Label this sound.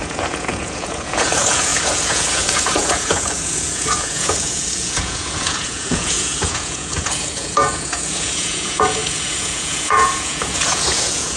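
frying food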